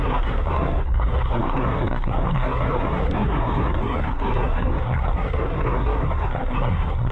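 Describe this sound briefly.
Steady road and engine noise inside a moving car's cabin, picked up by a windscreen dashcam.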